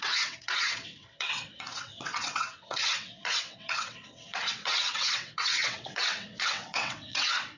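Metal spoon scraping and stirring wet spice paste around a stainless steel plate, in quick repeated strokes about two or three a second.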